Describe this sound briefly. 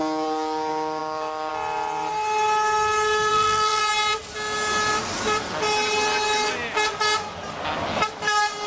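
Multi-tone truck air horns sounding a chord almost without pause as trucks in a convoy drive past, with a few brief breaks.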